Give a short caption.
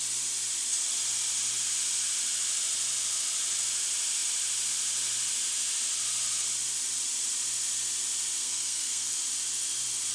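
Belt grinder running steadily while a CPM 15V steel knife blade is flat-ground against the abrasive belt, a constant motor hum under the hiss of steel on the belt.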